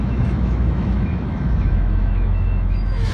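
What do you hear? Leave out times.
Steady low rumble of a train approaching from far down the line.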